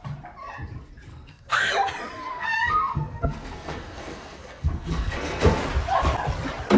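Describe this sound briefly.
Cat meowing and yowling in a string of long, drawn-out calls.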